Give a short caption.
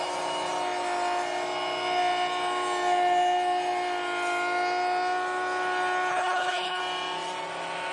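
Table-mounted router running at steady speed, its bit cutting a grooved profile along a pine strip pushed against the fence.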